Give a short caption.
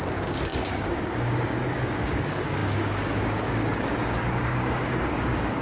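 Street ambience: steady traffic noise.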